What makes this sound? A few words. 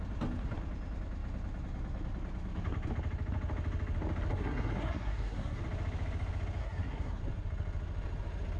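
tuk-tuk engine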